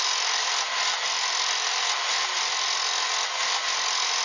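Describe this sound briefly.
Motorized Super Explorer toy robot whirring and grinding through its plastic gears as it walks.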